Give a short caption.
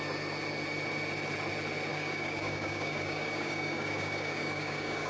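Brother JA1400 sewing machine's motor running to wind a bobbin, driven from the foot pedal.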